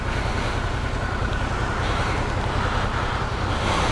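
Steady wind noise buffeting a helmet microphone over a low, even motorcycle engine rumble while riding.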